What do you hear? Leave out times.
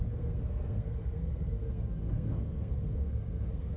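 Moving passenger train heard from inside the carriage.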